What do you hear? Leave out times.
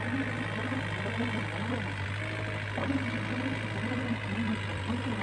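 Diesel engine of a Komatsu PC50UU mini excavator running steadily as the machine tracks slowly through slippery mud.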